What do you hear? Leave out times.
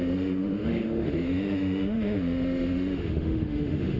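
Motocross bike engine under hard riding, revving up and dropping back again and again as the throttle is opened and shut through the track's straights and corners.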